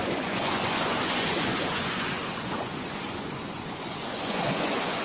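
Ocean surf: waves washing onto a beach in a steady rush that swells and eases, growing again near the end.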